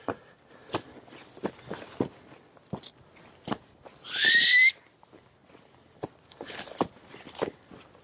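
Footsteps crunching on dry grass and stony ground, irregular and scattered, with a denser patch near the end. About four seconds in, a short high whistle rising in pitch is the loudest sound.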